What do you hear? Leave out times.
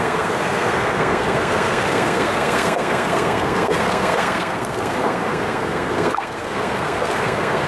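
Small sea waves washing in and out over wet sand at the shoreline, heard close up as a steady rush and fizz of shallow surf.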